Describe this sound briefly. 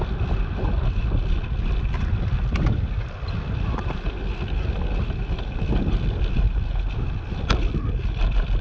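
Wind buffeting the microphone of a camera riding on a moving bicycle: a steady low rumble, with a few sharp clicks.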